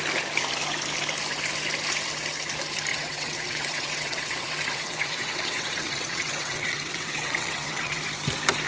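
Small artificial garden stream running, its water trickling faintly and steadily.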